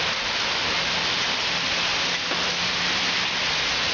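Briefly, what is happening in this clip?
Steady rain falling and splashing onto wet concrete, an even hiss, with a faint low hum underneath.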